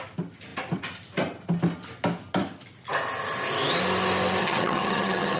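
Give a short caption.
Woodworking tool work: a run of irregular knocks and taps.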